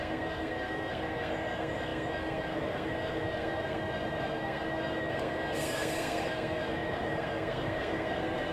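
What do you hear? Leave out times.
Diesel-electric locomotives running slowly past at close range: a steady engine drone with constant hum tones.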